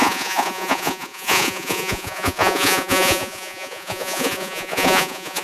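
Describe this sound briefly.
Dong leaves and their stems rustling and crackling as they are gathered by hand in undergrowth, with many irregular sharp snaps.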